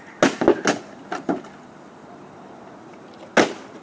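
Several sharp knocks in the first second and a half, then one loud sharp thud about three and a half seconds in, a plastic water bottle landing on the ground after being flipped.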